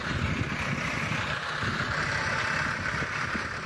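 New Holland TS6.120's four-cylinder turbocharged diesel running steadily under load, pulling a heavy 26-disc harrow through dry tilled soil. A steady hiss rides over the engine's low rumble.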